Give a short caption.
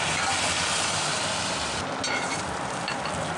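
A few sharp clicks and knocks of kitchen things being handled.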